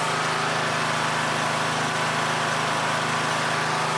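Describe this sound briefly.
The 20 hp Briggs & Stratton single-cylinder overhead-valve engine of an MTD Yard Machines lawn tractor running just after starting, first with a fast, even beat.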